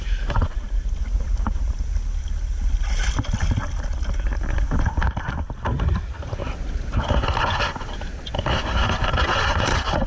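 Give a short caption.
River water splashing and sloshing right at the microphone beside a small aluminium rowboat, over a steady low rumble of wind on the microphone.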